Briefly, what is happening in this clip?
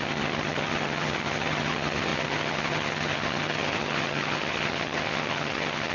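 Water rushing over a series of low, tiered waterfall cascades: a loud, steady, even rush of whitewater that does not change.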